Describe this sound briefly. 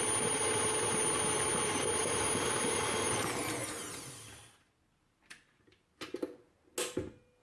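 KitchenAid Artisan stand mixer motor running with the flat beater creaming butter into beaten eggs and sugar.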